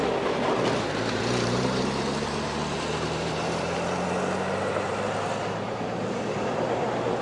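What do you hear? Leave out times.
A road vehicle's engine accelerating.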